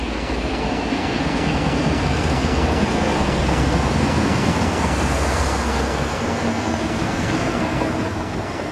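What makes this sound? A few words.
diesel locomotive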